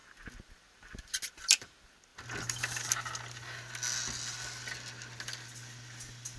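A few light clicks, then an electric garage door opener starts about a third of the way in: a steady motor hum as the sectional door rolls up its track.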